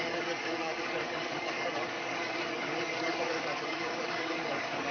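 Milling machine running steadily, its three-phase motor giving a continuous even mechanical hum with a few steady tones: the machine working again once its contactor control circuit was rewired.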